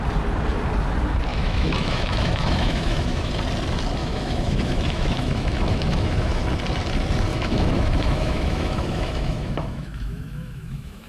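A Trek Domane AL road bike rolling on gravel: steady tyre crunch with a heavy low rumble of wind buffeting the microphone, and scattered small clicks and rattles from the bike. The noise drops off near the end.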